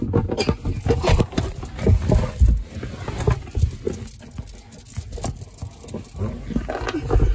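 Handling noise from a phone being moved about close to its microphone: rustling, rubbing and irregular bumps and thumps, with a louder scrape near the end.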